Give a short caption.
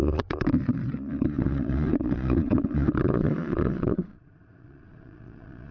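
Underwater sound in a swimming pool, picked up by a GoPro: a steady hum with several held tones.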